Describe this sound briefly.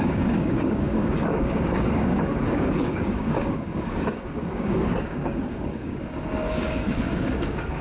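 Passenger train coaches rolling past close by: a steady heavy rumble.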